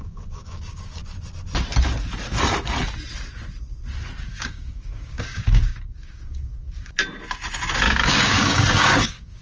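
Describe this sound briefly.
Hand-handling noises of a template and mount being fitted against a wall: irregular scrapes, rubs and knocks.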